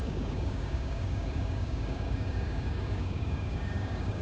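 Helicopter running close by: a loud, steady rumble with a faint steady whine above it.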